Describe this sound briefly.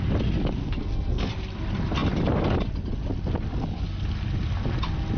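Mini excavator's diesel engine running steadily as its bucket digs and scrapes wet soil and stone out of a waterlogged drainage trench, with wind buffeting the microphone.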